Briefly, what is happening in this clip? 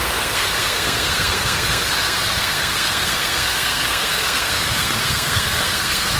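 N700 series Shinkansen trains running through the station at speed.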